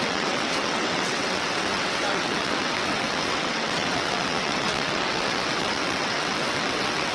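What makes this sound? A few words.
river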